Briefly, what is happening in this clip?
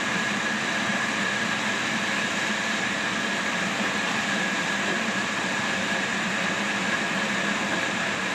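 Sawmill saw running through a big squared log lengthwise, a steady machine whine over a dense wash of cutting noise.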